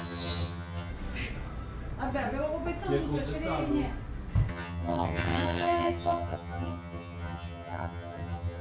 Rome, Viale di Trastevere - 'Caffe' Arabo' bar
(binaural recording)
vigorous conversations of customers and staff of a small cafe. sounds of making coffee, washing dishes, running TV, people dropping by, making quick order, having their shot of coffee, paying, thanking and leaving. all withing a split of a second.
Rome, Italy, 31 August 2014, 10:12